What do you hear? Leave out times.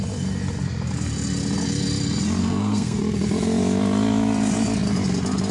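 Dirt bike engine running loudly, its revs rising and falling.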